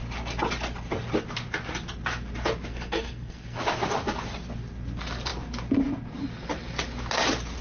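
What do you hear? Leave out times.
Irregular crinkling of foil wrapping and rustling, tapping and sliding of cardboard card boxes as they are handled and opened, in scattered flurries with a few sharper clicks, over a faint steady hum.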